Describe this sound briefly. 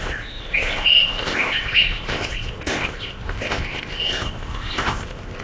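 Birds chirping in a rural ambience: many short, sharp calls with brief notes that slide up or down.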